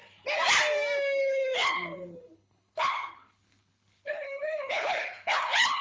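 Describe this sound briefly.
Pug-cross dog giving a run of yelping, howling barks that waver in pitch, like talking.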